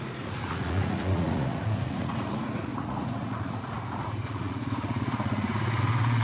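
Motorcycle engine running and drawing nearer, growing louder toward the end, with a rapid even pulsing from its exhaust.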